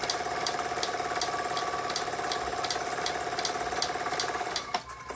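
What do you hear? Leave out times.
Jensen 25GR toy steam engine running steadily, belted to its model accessories, with a quick regular ticking and a steady whine from the running machinery.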